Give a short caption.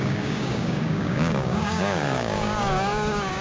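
Several motocross bikes racing through a dirt corner, their engines revving up and down over and over as riders throttle and shift, with overlapping engines rising and falling in pitch.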